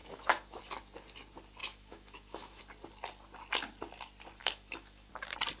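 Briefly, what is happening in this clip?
Close-up eating of spicy instant noodles.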